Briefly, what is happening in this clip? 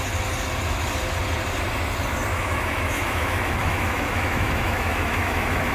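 Diesel locomotives idling and creeping slowly: a steady low engine drone.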